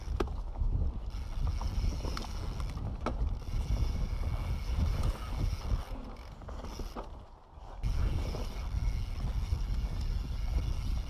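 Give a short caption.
Mountain bike ridden hard downhill over rock and dirt: tyres rumbling, chain and frame rattling with sharp knocks on the bumps, and the rear hub's freewheel ratchet buzzing in long stretches, broken by short gaps.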